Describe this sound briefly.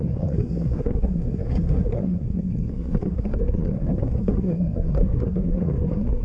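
Steady rumble of riding noise and wind on a GoPro mounted on a moving mountain bike, with frequent short knocks and rattles as the bike runs over rough trail.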